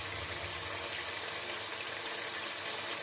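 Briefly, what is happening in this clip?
Chicken pieces and masala sizzling and bubbling in their own juices in a pan as the chicken is fried down.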